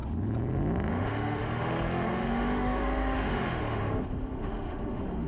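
2008 Porsche Cayenne S's 4.8-litre naturally aspirated V8 being revved through its aftermarket exhaust. The revs climb over about a second, hold high for a couple of seconds, then drop back to a steady idle.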